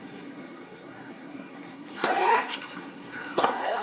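Tennis ball struck by a racket twice on a clay court with the crowd hushed: once about two seconds in, followed by a short vocal sound, and again near the end.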